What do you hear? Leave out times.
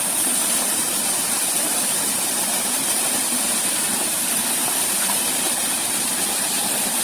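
Water gushing steadily from an irrigation pipe outlet and splashing into a pit, loud and unbroken.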